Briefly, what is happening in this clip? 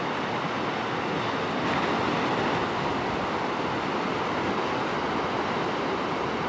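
Fast, turbulent mountain river rushing, a steady churn of water with no pauses.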